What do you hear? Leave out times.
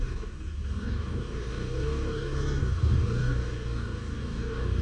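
Stels Guepard 850 ATV engine running under load off-road, the revs rising and falling several times as it is throttled on and off.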